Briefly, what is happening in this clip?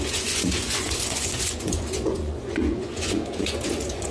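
A puppy moving about on a hard vinyl floor and mouthing a fleece rope toy: scattered soft claw taps and rustles.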